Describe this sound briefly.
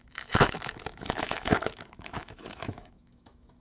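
A foil trading-card pack wrapper being torn open and crinkled.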